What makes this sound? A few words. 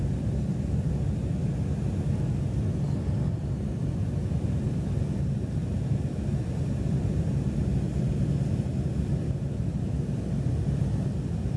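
jet engine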